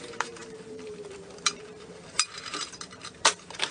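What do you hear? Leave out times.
Metal tools and small engine parts clinking and clicking as a wrench works the nuts holding a small engine's carburetor.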